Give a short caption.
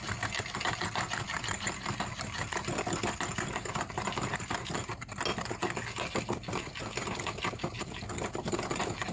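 Small wire whisk beating runny egg-and-butter cookie batter in a ceramic bowl, a fast steady clatter of wires tapping the bowl's side.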